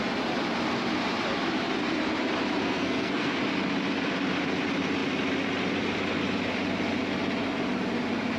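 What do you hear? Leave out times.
Tour bus running, heard from inside.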